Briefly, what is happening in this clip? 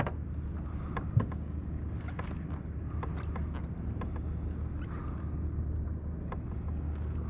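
A boat motor hums steadily at a low pitch, with scattered sharp clicks and knocks over it.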